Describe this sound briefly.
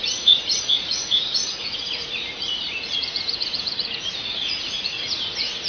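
Many small birds chirping and singing at once.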